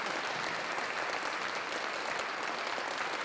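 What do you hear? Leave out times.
An audience applauding.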